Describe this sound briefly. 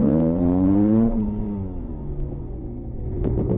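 1986 MStar (Maico) 500 two-stroke single-cylinder dirt bike engine under way, its pitch climbing and falling again and again as the rider accelerates and shifts through the gears.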